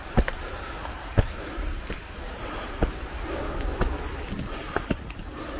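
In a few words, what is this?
footsteps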